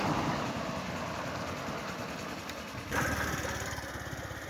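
A two-wheeler's small engine running, with fast even firing pulses. It gets louder about three seconds in.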